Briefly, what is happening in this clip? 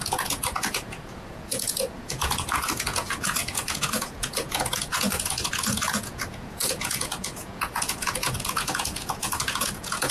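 Fast, continuous typing on a Razer DeathStalker V2 Pro low-profile keyboard with linear (red) switches: a dense stream of key clacks.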